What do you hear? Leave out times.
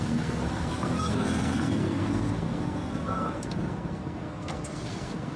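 Motor vehicle engines running and passing, a steady low hum that swells and fades, with a few faint clicks.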